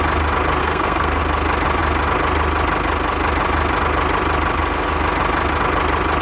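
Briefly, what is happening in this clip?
Single-cylinder diesel engine of a walking tractor running steadily at idle.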